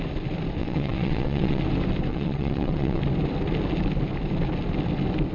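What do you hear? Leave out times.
Wind buffeting the microphone over the steady rumble of a mountain bike riding along a dirt trail.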